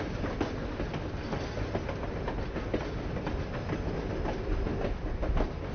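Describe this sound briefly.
Steam-hauled passenger train rolling along the rails: a steady low rumble with wheels clicking over rail joints and the cars clanking.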